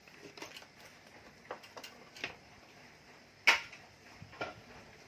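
Irregular clicks and knocks of small electric motors and parts being handled and set down on a workbench, with one sharp, louder knock about two-thirds of the way in.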